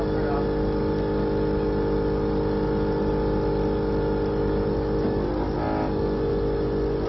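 A steady machine hum with several held tones over a low rumble, stopping suddenly near the end. Faint voices can be heard underneath.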